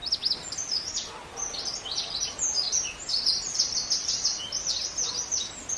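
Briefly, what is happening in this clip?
Songbird singing outdoors.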